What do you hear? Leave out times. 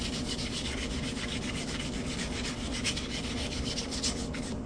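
Steady abrasive rubbing, like hand sanding, in two long spells.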